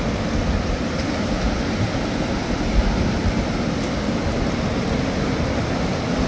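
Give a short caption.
Fast-flowing, swollen river rushing over rocks: a steady, even noise with a deep rumble underneath.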